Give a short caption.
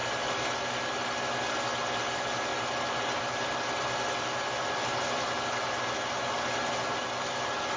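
Vertical milling machine running steadily as an end mill cuts a step into a steel timing cam gear turned on a rotary table, a continuous machine whine with a few steady tones.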